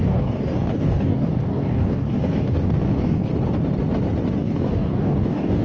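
Honda ADV 160 scooter's single-cylinder engine running steadily at road speed, mixed with wind rushing over the microphone.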